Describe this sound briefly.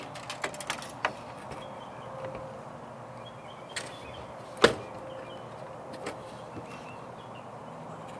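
Scattered sharp clicks and knocks from handling a tape measure and fiberglass mast tubes on a table.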